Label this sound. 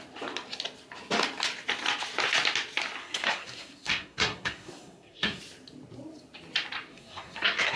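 paper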